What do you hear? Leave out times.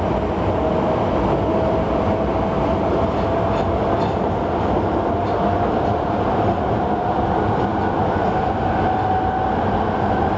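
Yokohama Municipal Subway 3000A car with Mitsubishi GTO-VVVF traction equipment running between stations, heard from inside the car: a steady rumble of wheels and track with a motor whine rising slowly in pitch.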